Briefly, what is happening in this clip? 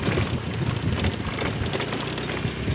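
Loud, steady rushing noise with crackling and rumble, as of wind buffeting the microphone while moving.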